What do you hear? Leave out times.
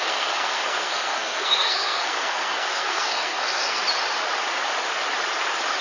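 River water flowing in a steady rush.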